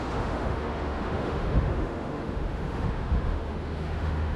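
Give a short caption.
Steady wind on the microphone and waves washing against a rock jetty, with scattered small clicks and rustles from a monofilament cast net being shaken out by hand.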